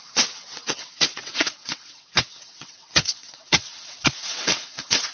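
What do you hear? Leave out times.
Someone moving on foot through forest undergrowth: irregular sharp snaps and crackles of dry twigs and leaves underfoot, with plants rustling as they brush past.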